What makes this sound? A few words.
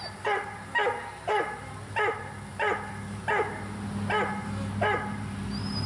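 dog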